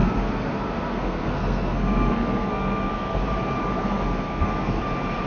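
Heavy port machinery engine running steadily, with a faint steady whine coming in about two seconds in.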